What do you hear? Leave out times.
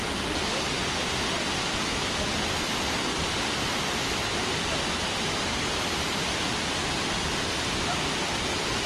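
Waterfall pouring into a pool.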